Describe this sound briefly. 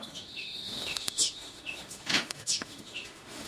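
Aviary finches calling.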